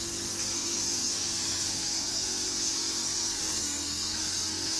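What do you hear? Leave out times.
A motor running steadily with a hum and a high hiss.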